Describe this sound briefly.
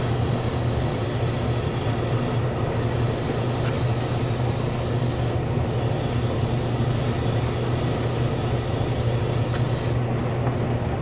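Airbrush spraying paint with a steady hiss, a blending coat sprayed at raised air pressure.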